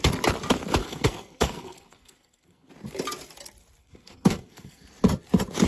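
Gloved hand swiping and brushing crusted snow off a tractor's vinyl seat: a quick run of crunchy swipes, about four a second, a short pause in the middle, then more swipes near the end.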